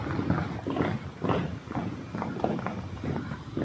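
Light, irregular clicks and knocks, about three a second, from hands working at a flat knitting machine's metal needle bed, pushing a needle while setting the needle position during a racking-position correction.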